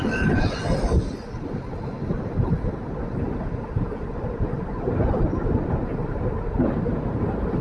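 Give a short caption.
Wind buffeting the microphone on a moving bike over a steady low rumble of road and traffic.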